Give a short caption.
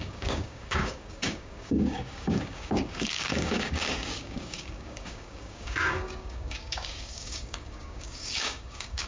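Irregular knocks, taps and dry crinkling from onions being peeled by hand over a metal bucket.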